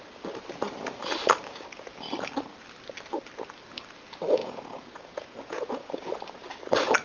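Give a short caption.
Pug chewing and working its mouth on a piece of gum, with irregular smacks and clicks.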